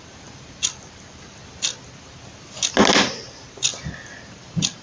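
Light clicks and taps of small plastic items being handled over a tub of foam slime base, about one a second, with a louder, longer rattle about three seconds in.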